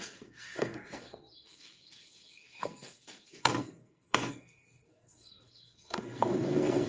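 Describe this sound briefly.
Cleaver chopping goat meat and bone on a chopping block.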